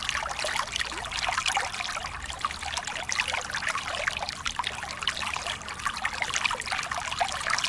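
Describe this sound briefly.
Small mountain stream splashing over a low rocky cascade into a pool: steady babbling and trickling water.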